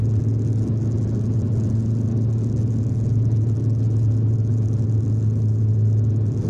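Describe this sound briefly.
Turbocharged Volkswagen Voyage engine heard from inside the cabin while cruising, a steady low drone at even revs with road rumble under it.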